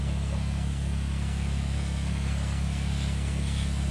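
Mahindra eMax 20S HST subcompact tractor's diesel engine idling steadily, a constant low hum.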